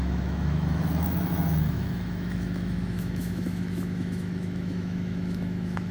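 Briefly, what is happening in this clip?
Inside a Hess electric bus: a steady drivetrain hum over road noise.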